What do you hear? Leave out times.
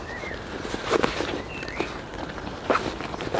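Handling of British Army camouflage webbing: a yoke being clipped onto two side pouches, with nylon fabric rustling and plastic clip connectors being fastened.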